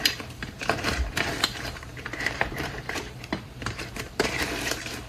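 A metal ladle stirring and turning boiled crabs in a large aluminium stockpot: irregular clicks and knocks of the utensil against the pot and the crab shells.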